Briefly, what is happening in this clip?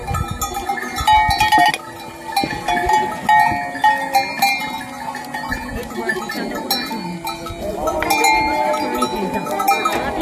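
A herd of goats bleating as they walk.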